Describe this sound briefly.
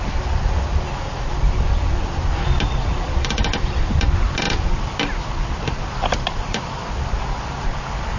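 Sparse light clicks and ticks from fishing tackle being handled as a hook is rebaited, some single and some in quick little clusters, over a steady low rumble of wind on the microphone.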